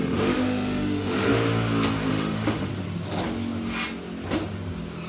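A motor vehicle engine revving nearby, its pitch rising and shifting for several seconds before easing off, over a steady low hum, with a few light knocks.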